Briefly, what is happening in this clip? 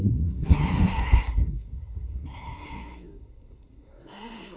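Bleating from the flock.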